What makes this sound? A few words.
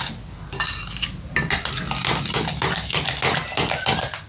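spoon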